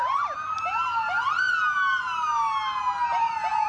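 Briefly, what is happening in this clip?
Several police car sirens sounding at once as a line of squad cars passes.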